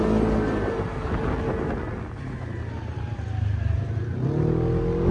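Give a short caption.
Polaris RZR side-by-side buggy's engine revving up and down as it drives over sand dunes, in several rising and falling surges.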